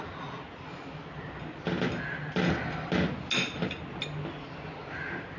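Kitchen clatter: four sharp knocks in quick succession, about two to three and a half seconds in, over a low steady hum.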